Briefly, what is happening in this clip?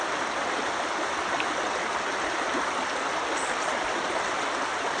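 Shallow river running over rocks in a riffle: a steady rush of water.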